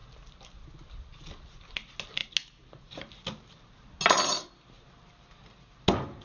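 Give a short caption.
A knife cutting up a raw rabbit carcass on a cutting board.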